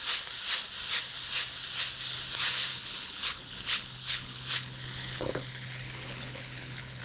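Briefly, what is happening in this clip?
Beef chow fun sizzling in a wok over a high-output wok burner.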